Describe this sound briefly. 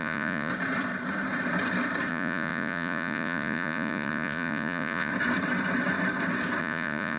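Steady rushing noise of a downhill go kart at speed, wheels rolling on asphalt with wind, heard from on board.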